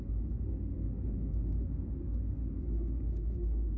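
Car travelling on the road: a steady, loud low rumble of road and engine noise.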